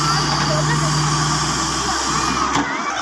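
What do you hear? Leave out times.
Hitachi EX100WD wheeled excavator's diesel engine running under load, with its hydraulics working as the boom swings the loaded bucket round.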